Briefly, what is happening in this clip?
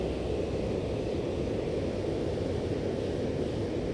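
Steady roar of river water pouring over a dam spillway, an even rushing noise that holds level throughout.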